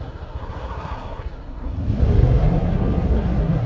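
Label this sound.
motorcycle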